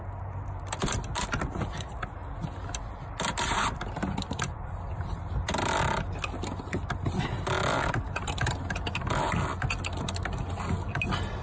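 Socket ratchet on a long extension working the fuel filter housing cap: scattered sharp metal clicks and clanks, with several short runs of ratchet pawl clicking about two seconds apart. The cap is stuck tight.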